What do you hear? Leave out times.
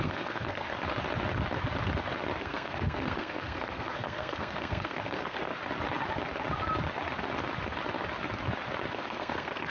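Steady patter like rain, a dense even crackle.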